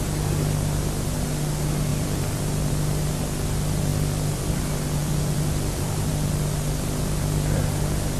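Steady hiss with a low, even electrical hum: the recording's background noise with no one speaking.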